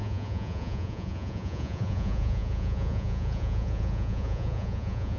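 Motor of a shikara tourist boat running steadily as it moves along the canal, a low rumble that grows stronger about two seconds in.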